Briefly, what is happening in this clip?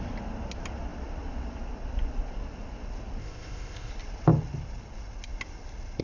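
Nagant M1895 revolver being unloaded by hand: scattered small metal clicks and ticks as the cases are pushed out of the cylinder through the loading gate.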